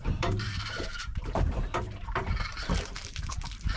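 Handling noise aboard a small fishing boat while a hooked fish is wound in on a rod and reel: irregular knocks and clicks over a steady rushing background.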